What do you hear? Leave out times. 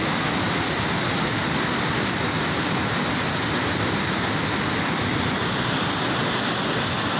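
Floodwater pouring from a dam's open spillway gates and churning in the spray below.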